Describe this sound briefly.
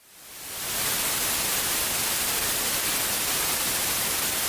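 Analogue TV static.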